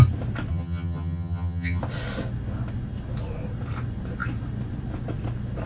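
Chopsticks knocking and clicking against a soup bowl as food is picked out, two sharper knocks near the start, then scattered small clicks and soft eating noises.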